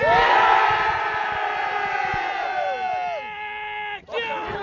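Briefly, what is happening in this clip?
A football team's players shouting and cheering together in celebration of a cup win.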